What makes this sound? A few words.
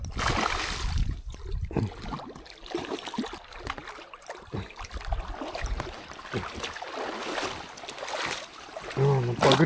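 water splashing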